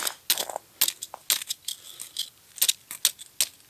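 About a dozen sharp, irregular clicks and crackles of ice and frozen ice-fishing tackle being worked by hand at a hole that has frozen over.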